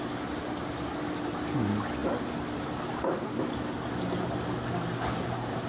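Water trickling and splashing through the filtration of saltwater aquarium tanks, over a steady low hum. A single sharp knock comes about three seconds in.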